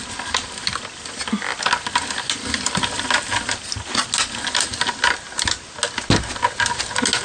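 Hand-cranked manual die-cutting machine working felt through its rollers: an irregular run of light clicks and taps, several a second, from the crank and the cutting plates, with one heavier knock about six seconds in.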